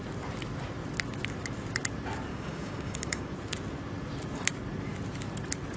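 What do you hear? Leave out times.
A hamster nibbling a piece of food held in its paws.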